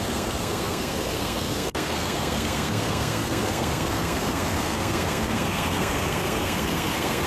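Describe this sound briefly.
Waterfall in full flow, swollen by days of rain: a steady, loud rush of falling water.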